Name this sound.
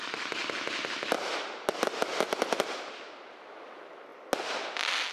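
firework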